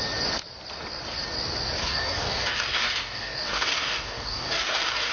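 Roofing work on a traditional clay-tile roof: tiles clinking and scraping against each other over a steady rushing background noise, with a short dip about half a second in.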